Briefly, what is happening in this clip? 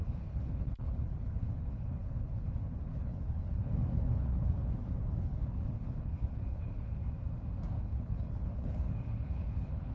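Steady running rumble of a Shinkansen train heard inside the passenger car while it travels.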